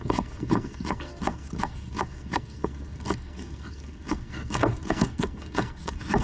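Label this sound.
knife chopping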